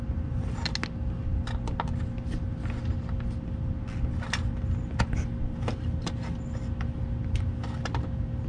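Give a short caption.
Scattered light metallic clicks and taps from hands working at the oil filter under a car, taking it off and refitting it, over a steady low hum.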